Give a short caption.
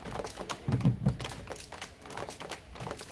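Malambo drumming on bombo legüero drums struck with sticks: a rapid run of sharp clicking stick strokes.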